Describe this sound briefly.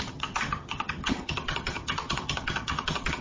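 Typing on a computer keyboard.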